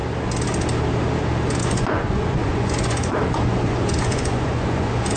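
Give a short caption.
Socket ratchet clicking in short strokes as a partly assembled engine is turned over by hand, with a couple of sharper knocks, over a steady low hum.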